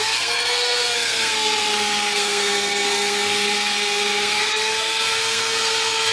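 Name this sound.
motorcycle engine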